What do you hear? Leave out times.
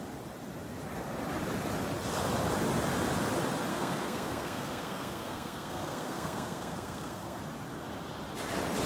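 Ocean surf breaking on the shore, swelling and washing back in slow surges.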